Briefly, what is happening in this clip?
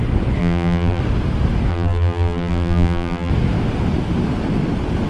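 Wind rushing over the microphone and road noise while riding a Honda Giorno 160 scooter at speed, with the single-cylinder engine's drone underneath.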